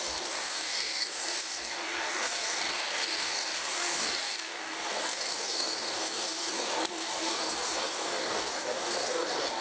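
Three-motor Ruwac WS2320-HD industrial vacuum running at full suction, with crushed PVC plastic chips rattling as they are drawn up the metal bulk wand and 3-inch hose. A loud, steady rush of air under a rapid clatter of plastic pieces.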